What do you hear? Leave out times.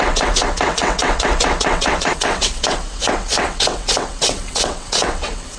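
Kitchen knife slicing an onion on a plastic cutting board.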